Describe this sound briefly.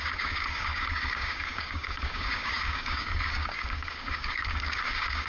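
Bicycle riding along a snowy forest trail, picked up by a camera on the bike or rider: a steady low rumble of wind and vibration, a scratchy hiss from the tyres and many small clicks and rattles.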